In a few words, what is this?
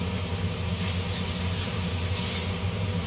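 range hood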